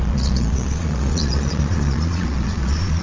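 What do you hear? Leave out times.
Steady low rumble.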